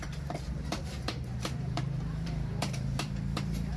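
A knife chopping through fish on a cutting block in sharp, regular strokes, about two to three a second, over the steady low hum of an engine running.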